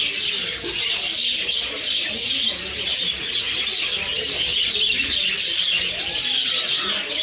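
A flock of budgerigars chattering: a dense, unbroken stream of high chirps and twitters.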